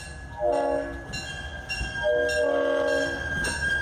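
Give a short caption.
Diesel locomotive sounding its horn in three blasts.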